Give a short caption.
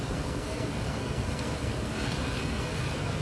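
Wood lathe running steadily with a low motor hum as a large wooden rolling pin turns on it, with a light rubbing hiss from hands smoothing the spinning wood.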